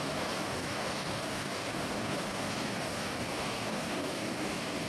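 Whitewater rapids rushing steadily down a rock chute in a creek: a loud, even noise of churning water.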